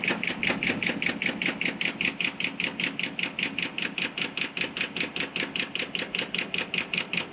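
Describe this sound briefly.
Label high-speed cutting machine running.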